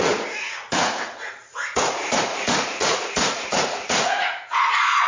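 A rapid series of about ten sharp bangs, each with a short echoing tail, coming about three a second through the middle, with a last bang near the end.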